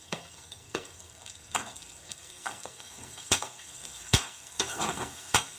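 Chopped tomatoes sizzling in hot oil with fried onions in a hammered metal kadai, stirred with a metal spatula that knocks sharply against the pan about six times, loudest in the second half.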